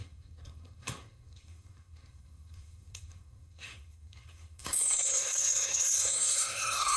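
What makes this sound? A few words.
drill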